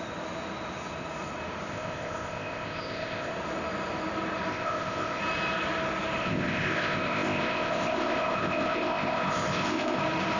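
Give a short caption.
Union Pacific diesel freight locomotives approaching, their engines growing steadily louder with a steady droning hum.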